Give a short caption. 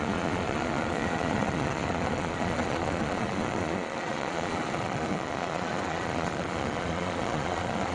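Kubota DC-105X rice combine harvester running steadily as it cuts, its V3800 diesel engine working under load.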